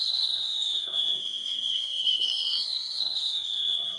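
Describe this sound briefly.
Daytime firework fountains set off on the ground, hissing as they spray sparks.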